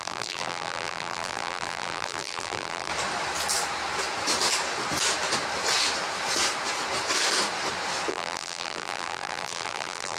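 Cardboard shipping box being opened by hand: a string of irregular scrapes, rips and rustles as the taped cardboard flaps are pried and pulled apart, the loudest a little past the middle.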